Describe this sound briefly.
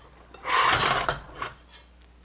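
A metal ladle and spatula knocking and scraping against a stainless steel cooking pot: a few sharp clinks.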